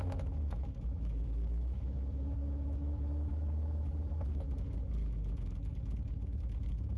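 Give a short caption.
Bedford CF2 van's 2.3-litre four-cylinder engine starting up.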